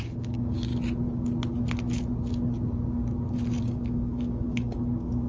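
Small plastic bags of square resin diamond-painting drills being handled, giving faint, scattered crinkles and rustles of the plastic. A steady faint hum runs underneath.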